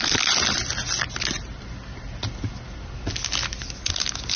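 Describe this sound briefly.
Trading-card packaging being torn open and crinkled by hand, in irregular spells of tearing and rustling with short pauses between them.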